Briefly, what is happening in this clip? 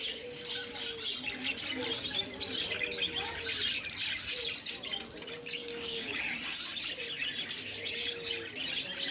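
A flock of budgerigars chattering and chirping continuously, many warbling calls overlapping.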